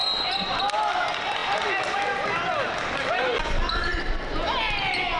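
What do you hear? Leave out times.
Voices of spectators and players shouting and talking over one another in a reverberant school gym during a basketball game, with a basketball bouncing on the hardwood court.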